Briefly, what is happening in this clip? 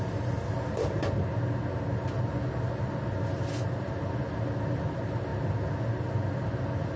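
Spatula scraping and knocking in a frying pan of tofu a few times.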